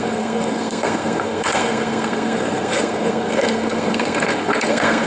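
Scattered light clicks and taps of a Phillips screwdriver working at the heat-sink screws inside a desktop computer case, the sharpest about one and a half seconds in, over a faint steady hum.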